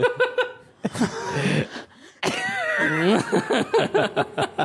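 People laughing in rapid, rhythmic bursts, with a longer drawn-out laugh in the middle.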